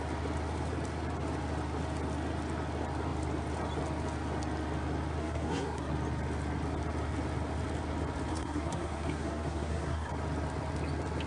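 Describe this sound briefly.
David Brown 50 crawler's diesel engine running steadily under load while pulling a four-furrow plough.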